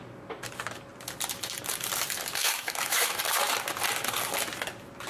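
Foil wrapper of a hockey card pack crinkling and tearing as it is opened and the cards are pulled out. The loudest crinkling falls in the middle, with a few light clicks before and after.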